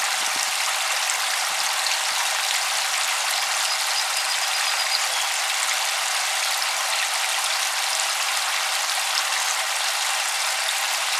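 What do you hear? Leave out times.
Small solar fountain spraying water that splashes steadily back onto the water surface, an even patter of falling droplets. A faint steady tone runs underneath.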